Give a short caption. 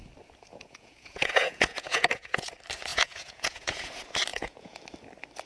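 Boots walking fast through snow on lake ice.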